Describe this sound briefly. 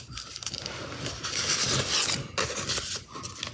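Sheet of origami paper rustling and crinkling as hands fold and crease it, in short irregular rustles with brief pauses.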